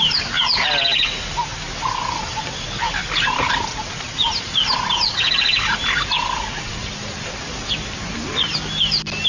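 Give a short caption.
Wild birds singing.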